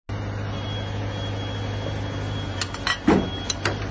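Steady low hum of a concrete mixer truck's engine running. In the last second a metal bowl and scoop scrape and knock against a bucket of fresh concrete, with one louder dull thump.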